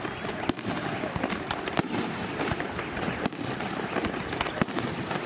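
Fireworks display: aerial shells bursting overhead, a steady string of sharp bangs coming about once a second over a continuous background din.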